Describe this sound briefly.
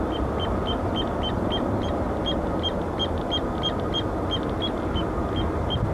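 Steady low rumble of a distant Airbus A330-300 airliner on final approach.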